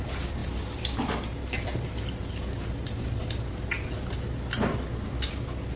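Eating sounds: soft, irregular clicks and smacks as a person chews steamed hilsa fish and picks at it by hand on a plate, with a couple of slightly louder clicks about four and a half seconds in.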